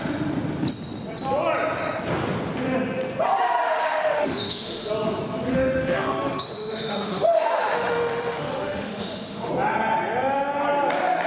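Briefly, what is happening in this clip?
Basketball game in a gym: a basketball bouncing on the hardwood floor, with players' voices echoing around the large hall.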